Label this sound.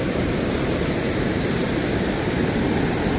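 river weir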